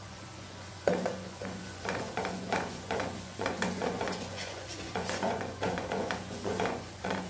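Wooden spatula stirring and scraping fried onions, chillies and spices around a nonstick frying pan, over a light sizzle. The strokes start about half a second in and come roughly twice a second, over a steady low hum.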